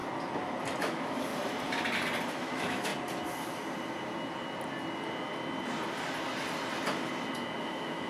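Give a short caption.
Inside a Düsseldorf Stadtbahn light-rail car: a steady running hum.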